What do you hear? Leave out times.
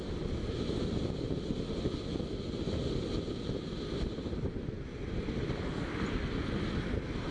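Steady wind rumble on the microphone of a motorcycle-mounted camera while riding at road speed, with the motorcycle's engine running underneath.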